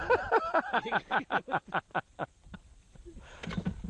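A man laughing hard, a quick run of "ha-ha" pulses that slows and fades out over about two and a half seconds. A brief low rumbling noise follows near the end.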